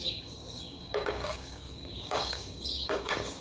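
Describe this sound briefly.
Metal spoon clinking against a blender jar and a small glass bowl as thick passion fruit mousse is poured and scraped out.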